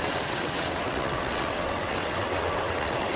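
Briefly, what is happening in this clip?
Freight train passing close by.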